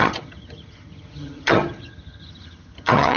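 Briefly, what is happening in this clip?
Hand work on a Valmet 500 tractor engine: two sharp metallic knocks.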